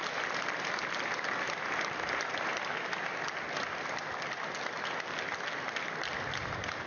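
A large audience applauding steadily: the dense, even patter of many hands clapping.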